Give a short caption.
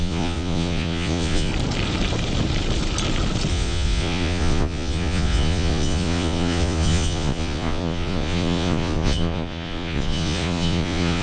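Wind rushing over the microphone of a mountain bike riding a rough dirt track, with tyre noise and the rattle of the bike over bumps throughout. A few short high ringing notes come through now and then.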